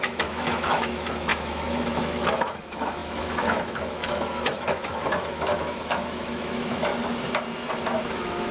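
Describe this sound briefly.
Doosan DX180 LC excavator's diesel engine and hydraulics running steadily, with frequent knocks and cracks as the bucket works the forest ground, breaking through soil, roots and wood.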